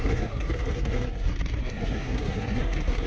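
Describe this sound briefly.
Traxxas Stampede RC monster truck driving over gravel, heard from a camera on the truck itself: a loud, dense rush of drive noise and tyres on loose stones.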